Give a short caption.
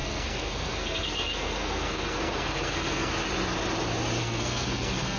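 Engines of cars and small trucks in a slow-moving queue, passing close by with a continuous low engine drone.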